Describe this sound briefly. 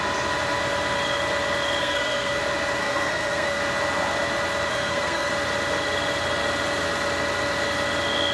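Manual engine lathe running with a steady gear whine.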